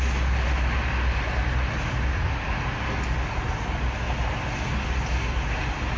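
Steady low rumble and hiss inside a stationary car's cabin, its engine idling.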